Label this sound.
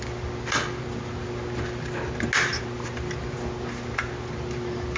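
model locomotive shell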